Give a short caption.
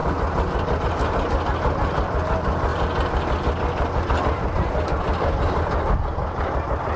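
Engine of a sugarcane juice crusher running steadily close by, with a fast, even low pulse.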